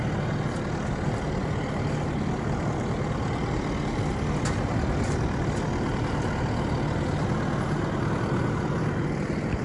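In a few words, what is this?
skid steer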